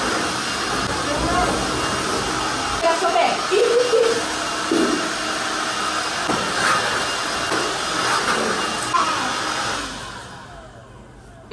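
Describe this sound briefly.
Cordless Black+Decker stick vacuum running steadily as it picks up dust from the floor.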